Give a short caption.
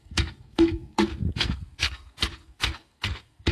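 Wooden pestle pounding fresh Euphorbia hirta leaves and stems in a mortar.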